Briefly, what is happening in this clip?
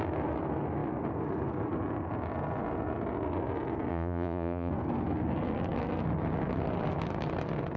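Missile launches.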